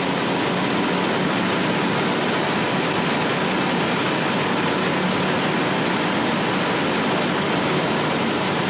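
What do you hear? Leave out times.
Steady engine and propeller drone with loud wind rush, heard inside the cabin of an Ikarus ultralight in flight.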